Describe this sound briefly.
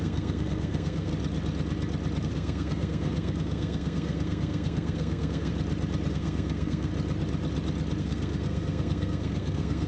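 1978 Chevrolet pickup's engine idling steadily, warming up after a cold start.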